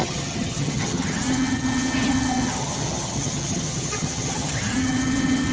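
Car horn sounding in two long, evenly spaced blasts of about a second and a half each, over background traffic noise. A brief knock comes right at the start.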